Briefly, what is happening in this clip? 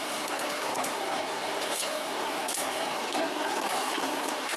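Scattered clicks and clanks of a furnace's sheet-metal lower access door being handled and lifted off.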